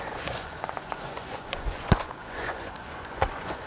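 Footsteps and light knocks on a forest path, with scattered clicks and one sharp click about two seconds in.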